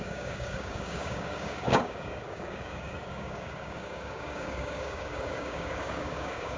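Cat 312B hydraulic excavator working, its diesel engine running steadily as the bucket digs into soil. A single short, loud knock about one and a half seconds in.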